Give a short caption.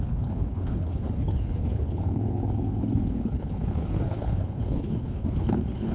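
A column of Harley-Davidson motorcycles riding past one after another, their V-twin engines running in a steady low drone.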